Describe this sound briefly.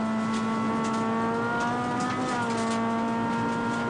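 Honda Civic Type-R rally car's four-cylinder engine heard from inside the cabin, held at high revs with the pitch climbing slowly in each gear.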